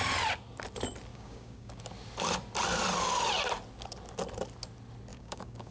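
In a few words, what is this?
cordless drill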